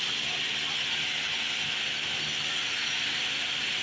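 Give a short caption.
Steady running of road-paving machinery: the diesel engines of an asphalt paver and the dump truck tipping asphalt into its hopper.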